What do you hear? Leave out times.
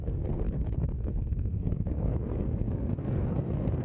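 Airflow buffeting a body-mounted camera's microphone during paraglider flight.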